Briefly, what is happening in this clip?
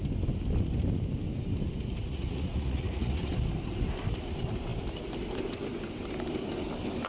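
Steel wheels of a ride-on miniature-railway car rumbling along the track, with light clicks from the rails, heard from aboard the moving train.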